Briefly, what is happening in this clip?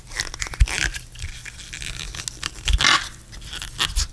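Small plastic blister pack holding a replacement watch crown, handled and slit open with a blade: faint crinkling, scraping and light clicks.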